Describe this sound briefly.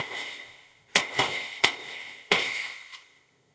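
AK-47 assault rifle, 7.62×39 mm, fired one shot at a time.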